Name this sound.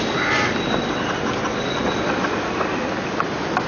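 bird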